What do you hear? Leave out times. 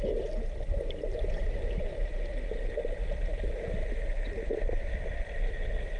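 Underwater sound picked up through a submerged camera: muffled gurgling and sloshing of water over a low rumble, with many small irregular knocks and crackles and short runs of fast ticking.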